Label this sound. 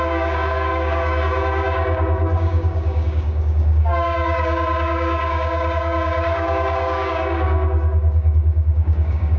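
train horn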